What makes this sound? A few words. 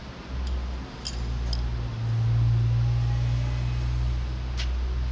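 hydraulic hose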